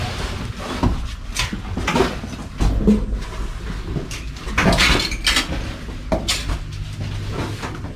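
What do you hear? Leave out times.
Footsteps with irregular knocks and clunks, someone moving through the dark interior of a scrapped locomotive's body.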